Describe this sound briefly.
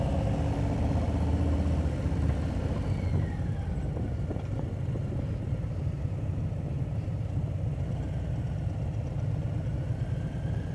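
Harley-Davidson touring motorcycle's V-twin engine running at road speed with wind and road noise, heard from the rider's seat.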